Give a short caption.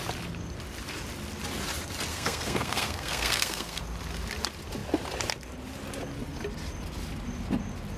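Plastic garbage bags rustling and crinkling as a gloved hand rummages through trash in a dumpster, with scattered sharp clicks and knocks.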